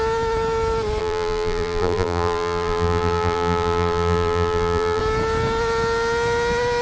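Yamaha R6 inline-four engine running at high revs, its pitch climbing slowly as the bike accelerates; a quick upshift about two seconds in briefly drops the pitch. Wind rushing on the microphone runs underneath.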